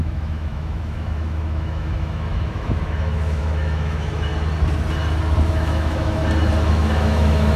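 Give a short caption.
Metrolink diesel commuter train passing close by.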